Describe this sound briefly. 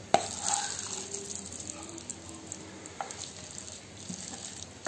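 Wooden spatula stirring and scraping instant noodles in a kadai, a run of uneven scraping strokes.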